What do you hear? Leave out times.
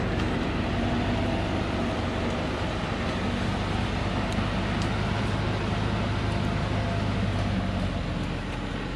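Diesel engine of a heavily loaded Thaco Foland truck running steadily as the truck tries to work free of sand and mud.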